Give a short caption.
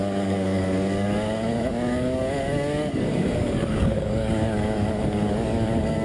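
Rotax single-cylinder two-stroke kart engine at racing speed, heard close up from on board the kart. Its pitch climbs hard on the straights and drops back as the driver lifts for each corner, over and over.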